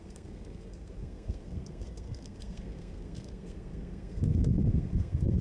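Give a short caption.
Cats crunching dry kibble from plates: faint, quick, irregular clicks.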